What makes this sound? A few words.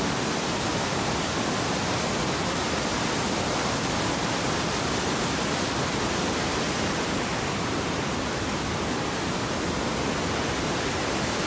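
waterfall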